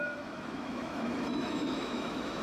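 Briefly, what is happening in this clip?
Montpellier line 4 tram passing close by: a steady rumble of wheels on rails.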